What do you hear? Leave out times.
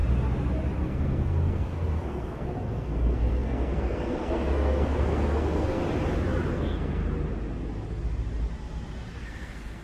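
Street traffic.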